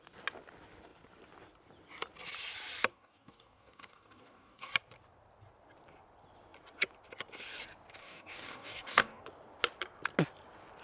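Footsteps along a woodland swamp trail: irregular sharp woody cracks of twigs and sticks snapping underfoot, with two short bursts of rustling brush.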